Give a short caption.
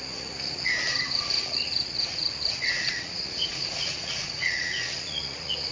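Insects chirping in pulsed high trills that come in short bouts.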